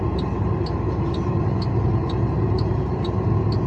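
Diesel truck engine running steadily at low speed. A light regular tick about twice a second runs over it.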